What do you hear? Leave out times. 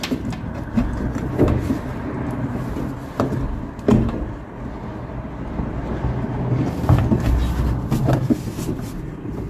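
Holden WB's plastic heater box cover knocking, clicking and scraping as it is worked by hand over the heater pipes and grommets. Irregular sharp knocks sound over a low rumble.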